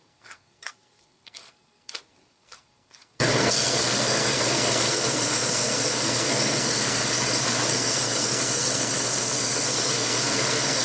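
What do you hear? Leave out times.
A hand file rasping in short, uneven strokes as it deburrs a small aluminium vise body.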